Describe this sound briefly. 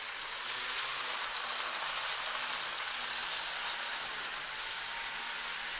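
Coal-fired Gauge 3 live steam locomotive running with a train of wagons, with a steady hiss of steam.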